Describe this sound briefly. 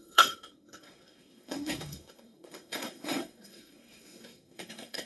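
Kitchen knife clinking and scraping against a glass bottle while cutting apart two succulents rooted inside it: a string of separate clicks and knocks.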